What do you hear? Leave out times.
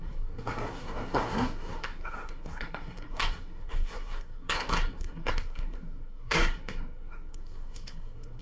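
A box of trading cards being opened by hand, with its cardboard packaging and pack wrapper tearing and rustling. Many short sharp tears, crinkles and small knocks come one after another.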